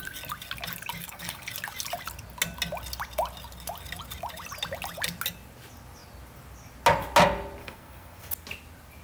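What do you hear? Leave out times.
Metal spoon stirring a watery dipping sauce in a ceramic bowl, with liquid sloshing and dripping and the spoon clicking against the bowl.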